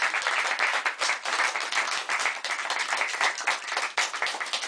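Small audience applauding, dense hand claps running together without a break.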